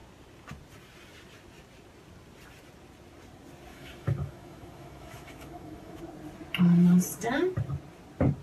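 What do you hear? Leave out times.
Newspaper rubbed and rustled over mirror glass, faint, with a few soft knocks.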